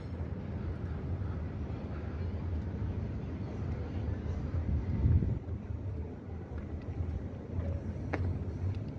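Steady outdoor city background rumble with a low hum and a faint hiss, swelling slightly about five seconds in. A brief high chirp comes near the end.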